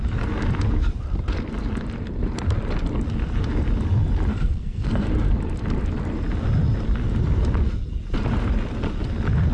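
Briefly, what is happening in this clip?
Wind buffeting the microphone and mountain bike tyres rolling fast over packed dirt on a jump line, with a few brief clatters.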